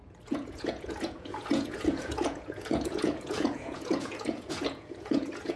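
Great Dane lapping water from a toilet bowl: a run of quick, splashy laps, roughly three a second.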